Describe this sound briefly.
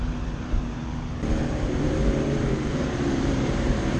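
Wind buffeting the microphone over a steady low drone.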